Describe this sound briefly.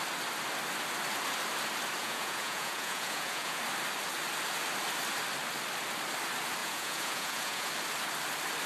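Hail and heavy rain falling steadily during a thunderstorm: a dense, even rush of noise with no let-up.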